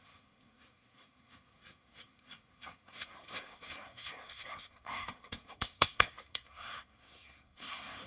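Repeated rough rubbing strokes on a pig carcass's skin, starting about three seconds in, with a few sharp, loud clicks clustered around the middle.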